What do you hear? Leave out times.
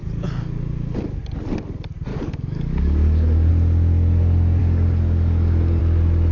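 Motorcycle engine running while being ridden.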